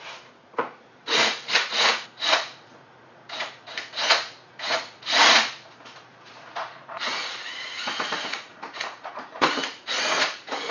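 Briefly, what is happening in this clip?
Cordless drill-driver fitted with a T27 Torx bit, running in short bursts to back out the fairing screws.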